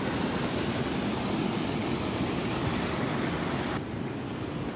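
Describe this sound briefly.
Stream water rushing over rocks, a steady full hiss.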